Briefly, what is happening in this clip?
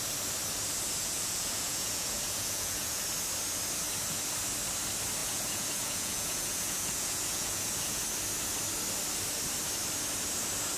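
Bank of compressed-air atomizing spray nozzles on a bakery conveyor hissing steadily as they mist the dough and the belt before the oven.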